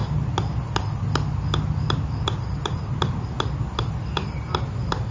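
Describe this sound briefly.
Golf ball bouncing on the steel head of an 8-pound sledgehammer.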